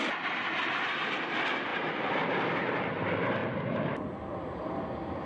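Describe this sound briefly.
Formation of F-16 Fighting Falcon fighter jets flying past overhead with loud, rushing jet-engine noise.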